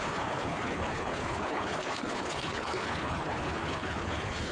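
Steady rush of a trout stream's water flowing, with a few faint clicks about two to three seconds in.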